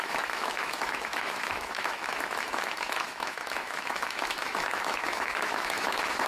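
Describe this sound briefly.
Audience applauding steadily.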